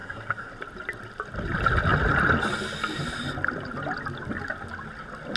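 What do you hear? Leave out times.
Scuba diver breathing through a regulator underwater: a high hiss on each inhale.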